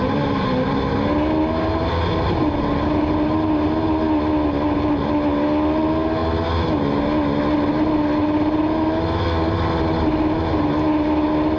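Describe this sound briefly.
Autocross racing car's engine running hard at high revs.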